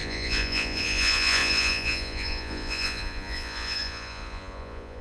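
Ichibata Electric Railway 3000-series two-car electric train squealing as it rolls slowly alongside the platform: a shrill metal-on-metal squeal of several steady high tones from its running gear, fading out about four and a half seconds in.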